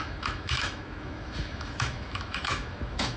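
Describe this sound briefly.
Light, irregular clicking of a computer mouse and keyboard in use, about ten separate clicks.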